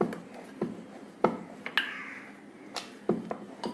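Wooden rolling pin rolling wheat-flour dough out into a thin round on a rolling board, knocking against the board at irregular moments about twice a second, with a soft rolling swish in between.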